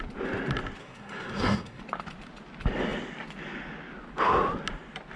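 A person breathing hard from the effort of pushing a bike up steep trail steps, in repeated heavy breaths with the loudest exhale about four and a half seconds in. Scattered clicks and scuffs of footsteps and the bike on the gravel steps.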